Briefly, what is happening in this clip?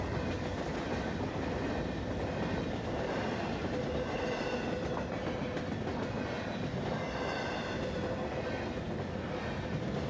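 Double-stack intermodal freight train rolling steadily past at a grade crossing, its wheels clicking over the rail joints in a continuous rumble.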